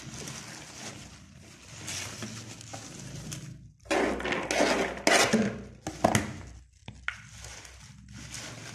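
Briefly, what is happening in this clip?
Kitchen knife chopping fresh turnip greens on a cutting board: a quick run of crisp, crunching strokes as the blade cuts through the leaves and stems onto the board.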